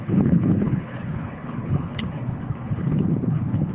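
Wind buffeting the microphone outdoors: an uneven low rumble, strongest in the first second, with a few faint clicks near the middle and later.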